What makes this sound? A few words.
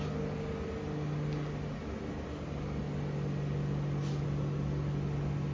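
motor hum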